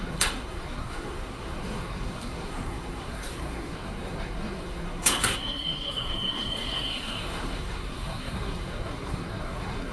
North Hsinchu Station, 新竹市東區 - walking in the Station
walking in the Station